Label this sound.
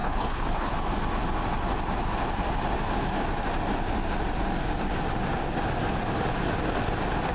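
diesel locomotive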